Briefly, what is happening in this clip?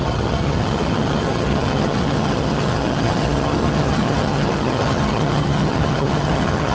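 Wind rushing over the microphone, mixed with road noise from a slowly moving car.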